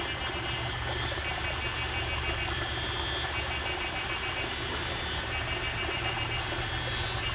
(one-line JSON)
{"title": "林頭坑, 桃米里Puli Township - Sound of water and Cicada", "date": "2016-05-16 16:19:00", "description": "Cicada sounds, Sound of water\nZoom H2n MS+XY", "latitude": "23.94", "longitude": "120.93", "altitude": "479", "timezone": "Asia/Taipei"}